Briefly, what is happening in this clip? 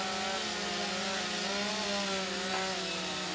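Gas-powered chainsaw running hard, its engine pitch wavering up and down as the chain bites and frees, cutting into a burning house's roof for ventilation.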